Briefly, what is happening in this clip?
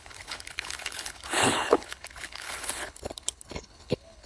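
Plastic bag crinkling faintly as it is handled to pinch pepper out of it, in two short spells.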